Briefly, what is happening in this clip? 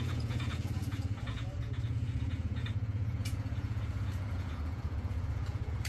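A motor vehicle's engine runs with a steady low rumble that slowly fades, with a few faint light clicks.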